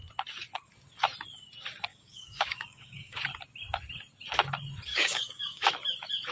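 Footsteps walking through grass and brush on a dirt path, irregular crunching steps about two a second, over a steady high-pitched drone.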